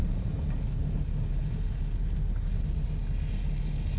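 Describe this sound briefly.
A car driving along a snow-covered road, a steady low rumble of engine and tyres heard through an open window.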